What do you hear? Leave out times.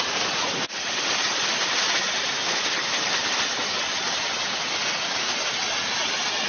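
Waterfall rushing.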